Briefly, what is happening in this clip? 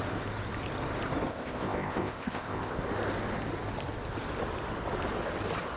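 Wind buffeting the microphone over sea waves washing against shore rocks: a steady rushing noise.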